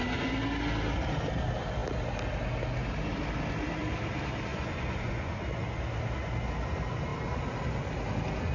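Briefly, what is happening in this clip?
Fire engine ladder truck's diesel engine running and pulling away.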